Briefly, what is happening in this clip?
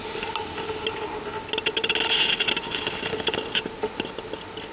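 Light clicks and taps on a cardboard tube.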